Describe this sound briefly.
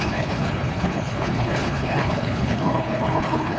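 Passenger coaches rolling over a timber trestle railway viaduct, a continuous rumble with clickety-clack of wheels over rail joints.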